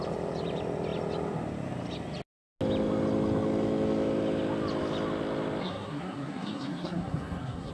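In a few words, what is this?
engine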